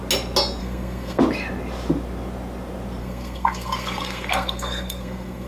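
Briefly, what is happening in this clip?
A wire whisk clinks against a glass measuring cup a few times.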